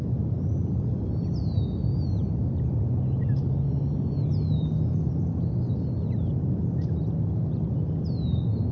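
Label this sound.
bird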